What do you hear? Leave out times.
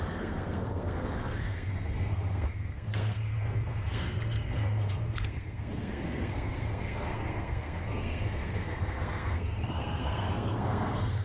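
Wind buffeting the microphone of a pole-mounted camera during a tandem paraglider flight: a steady low rumble with an airy rush.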